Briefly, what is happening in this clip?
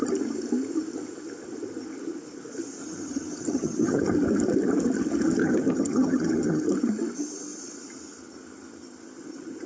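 Scuba regulator exhaust bubbling underwater.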